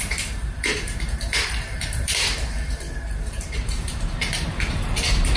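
Wood fire crackling in a fireplace: sparse, irregular pops and snaps over a low steady rumble, the loudest pop about halfway through.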